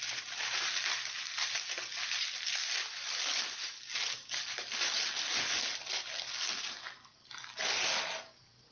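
Rustling and crinkling of packing material as hands rummage through a subscription box, with uneven swells, then one last loud burst near the end.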